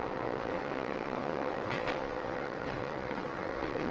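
Kobe Electric Railway 3000 series electric train running, heard from the cab: a steady rumble of wheels on rail, with a quick double clack of wheels over a rail joint about halfway through.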